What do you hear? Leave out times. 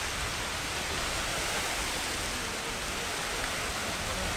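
Castle Geyser erupting in its water phase.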